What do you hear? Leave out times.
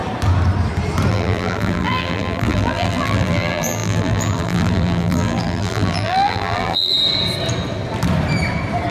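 Basketball gym during a youth game: a ball bouncing on the hardwood floor and sneakers squeaking.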